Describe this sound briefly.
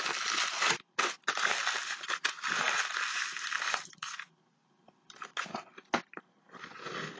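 A fast-food sandwich being bitten and chewed close to the microphone, its paper wrapper crinkling: a few faint clicks.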